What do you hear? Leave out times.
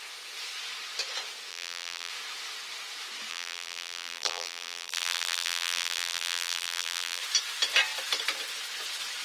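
Food sizzling in a hot pan as it is stirred, with sharp clinks of the stirring utensil against the pan.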